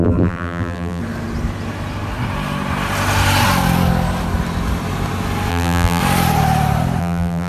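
A motor vehicle's engine running steadily, its pitch stepping up and down, with two swells of rushing noise about halfway through and near the end. A loud short knock comes at the very start.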